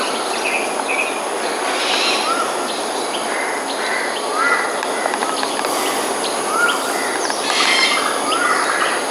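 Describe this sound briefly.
Birds calling at a communal roost, many short calls scattered throughout over a steady high-pitched insect drone.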